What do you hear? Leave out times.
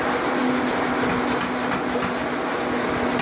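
Belt-driven mechanical power hammer forging a red-hot steel billet.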